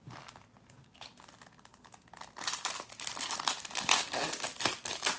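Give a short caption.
A foil trading-card pack wrapper being torn open and crinkled by hand.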